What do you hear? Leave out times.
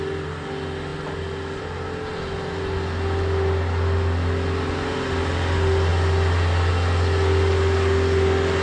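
Bobcat skid steer's diesel engine running as the machine drives up and sets down a big square straw bale.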